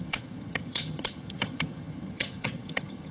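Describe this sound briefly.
Open fire crackling with irregular sharp pops over a low, steady rush of flame.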